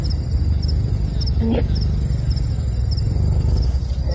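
Crickets chirping, short high chirps about twice a second, over a steady low rumble, with one brief voice-like blip a little before the middle.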